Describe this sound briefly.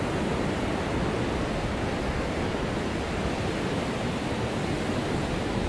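Ocean surf breaking on a sandy beach: a steady rush of waves that swells and eases slowly.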